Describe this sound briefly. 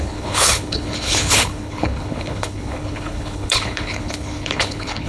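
Close-miked eating: a person chewing a sushi roll, with irregular wet mouth clicks, smacks and a few soft crunches.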